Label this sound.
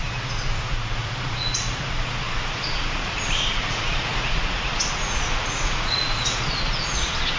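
songbird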